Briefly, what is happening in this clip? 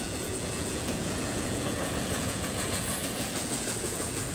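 CSX double-stack intermodal freight train rolling steadily past a grade crossing: a continuous rumble of wheels and well cars, with clickety-clack over the rail joints.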